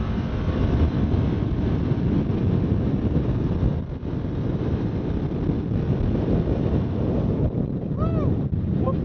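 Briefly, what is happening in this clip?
2018 Polaris Ranger XP 1000's twin-cylinder engine running under load as the UTV drives through snow, heard from inside the cab.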